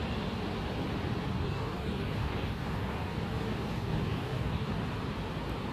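Steady running noise of a Yellow Line monorail train (Bombardier Innovia Monorail 300, rubber-tyred) heard from inside the car as it travels along the elevated guideway: an even low rumble with hiss above it.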